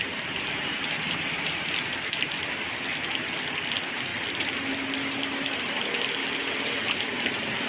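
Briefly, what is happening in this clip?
Heavy tropical rain falling on a flooded asphalt road: a steady hiss with dense pattering of drops on the water. Motor scooters passing through the standing water add a low engine hum now and then.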